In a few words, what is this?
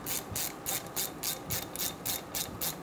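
ratchet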